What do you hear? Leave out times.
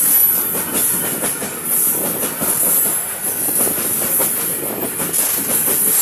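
Long freight train of covered wagons rolling past at speed close by, its wheels clattering irregularly over the rail joints with a constant high hiss over the rumble.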